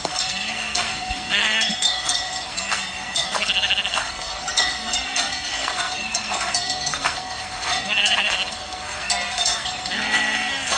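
A flock of sheep bleating over and over, with many calls overlapping: some low, some high-pitched, each lasting under a second. A faint steady tone runs underneath.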